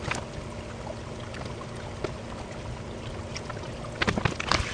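Aquarium filter and aeration running with a steady low hum and water noise, with a few small clicks. A quick cluster of knocks and clatter from handling at the tank, about four seconds in, is the loudest part.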